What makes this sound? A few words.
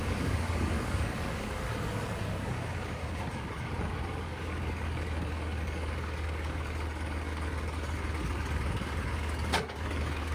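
tractor engine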